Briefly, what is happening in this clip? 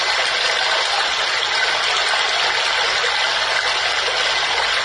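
Waterfall: a steady, unbroken rush of falling water, mostly hiss with little deep rumble.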